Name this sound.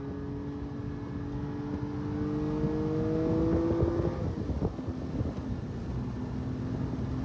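car engine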